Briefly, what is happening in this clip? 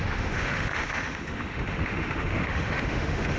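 Downhill mountain bike running fast over a rough dirt trail, heard from a camera on the rider: steady tyre and wind noise with constant rattling and knocking from the bike over bumps.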